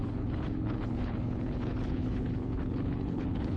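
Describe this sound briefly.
Harley-Davidson V-twin motorcycle engine running under way, its pitch drifting gently up and down as speed changes, with wind noise on the microphone.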